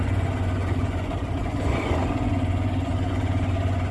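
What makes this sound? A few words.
vehicle engine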